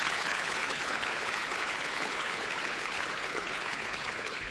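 A large seated audience applauding steadily, the clapping easing off near the end.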